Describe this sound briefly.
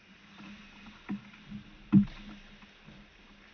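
Ice hockey play close by.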